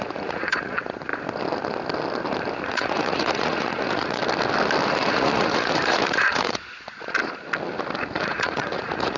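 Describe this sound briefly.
Airflow buffeting an action camera's microphone during paraglider flight: a steady rushing noise.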